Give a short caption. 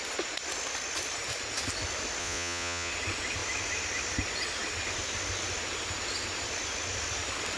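Steady outdoor ambience with a high, pulsing call repeating throughout and a few sharp snaps.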